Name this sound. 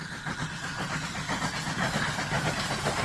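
steam train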